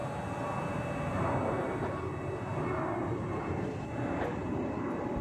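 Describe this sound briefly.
Jet engine noise from a United Boeing 737-800 airliner's CFM56 turbofans, a loud, steady noise with slight swells.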